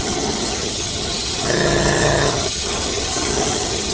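Airbrush spraying orange paint onto a crankbait's belly: a steady hiss of compressed air and paint, with a louder spurt carrying a steady hum about two seconds in that lasts under a second.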